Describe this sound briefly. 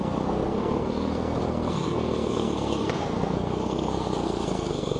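Onboard sound of a petrol go-kart engine running hard around the track, its pitch rising and falling as it accelerates out of corners and backs off into them. Brief high-pitched tyre squeals come several times.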